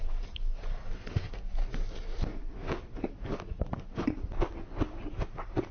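Close-up eating sounds: a bite into a soft, powder-coated green cake cube followed by chewing, heard as a rapid, irregular run of sharp mouth clicks and smacks.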